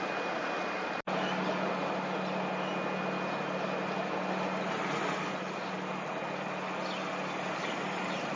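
Highway traffic noise: steady engine noise and tyre noise of passing buses, motorbikes and three-wheelers. The sound cuts out for an instant just over a second in, and after that a steady low engine hum close by runs under the traffic.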